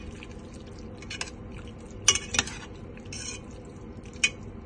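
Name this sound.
pot stirring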